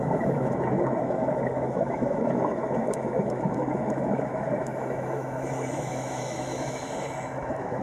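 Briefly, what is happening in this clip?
Underwater recording of a scuba diver's breathing.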